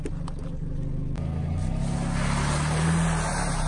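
A car engine running low and steady, with a few sharp cracks in the first second or so. From about two seconds in, a dense crackling hiss as the tyre rolls onto a pile of dry thin noodles and crushes them, while the engine note rises a little.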